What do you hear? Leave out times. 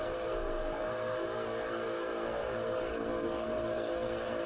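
A steady hum made of several evenly spaced tones, holding level without a break.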